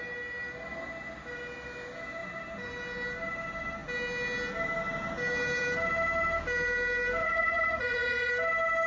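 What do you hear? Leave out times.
German fire engine's two-tone siren (Martinshorn).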